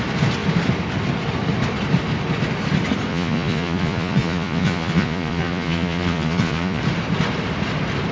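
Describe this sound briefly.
Freight train of bulk powder tank wagons rolling past, the wheels clattering over the rail joints in a steady run of clicks, with faint thin wheel squeals in the later part.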